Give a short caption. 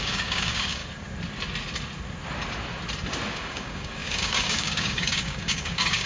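Old steel bolts clinking and rattling against each other and the steel drum as they sit in a blown coal fire, over the steady low hum of the electric blower.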